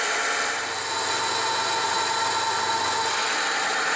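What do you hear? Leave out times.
9x20 benchtop metal lathe, converted to CNC, running as a carbide insert turns the outside of a cast iron backing plate. A steady machine whir with a thin high whine, shifting in tone and level in steps several times as the tool moves from pass to pass.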